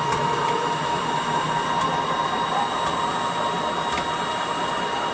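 Stepper motors of a China 6040 CNC router driving the axis at its full rapid jog rate, about 56 inches per minute on the original drive setup: a steady whine with a few high tones that does not change.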